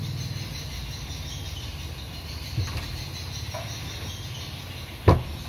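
Background of insects chirping over a steady low hum, with a sharp knock about five seconds in and a fainter click about three seconds in.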